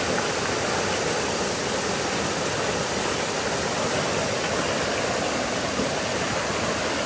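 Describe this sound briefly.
River water rushing steadily as it flows rough and winding past a reed bed.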